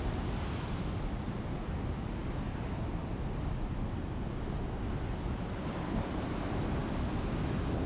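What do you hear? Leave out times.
Heavy storm surf breaking and foaming against rocky sea cliffs in a continuous rush. Strong wind buffets the microphone with a low rumble.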